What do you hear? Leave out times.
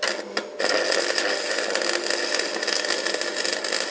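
Stick (MMA) welding arc on a 2.4 mm 6013 electrode.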